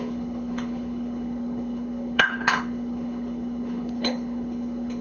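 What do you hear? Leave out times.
A steady low hum from a kitchen appliance.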